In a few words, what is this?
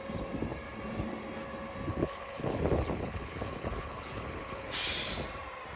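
garbage truck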